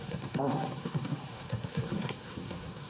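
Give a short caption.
Typing on a computer keyboard: a run of light key clicks.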